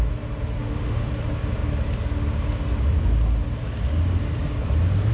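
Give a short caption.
Jeep Wrangler Rubicon's engine running at low revs as the 4x4 crawls over logs in a sand pit, the revs rising and falling with throttle.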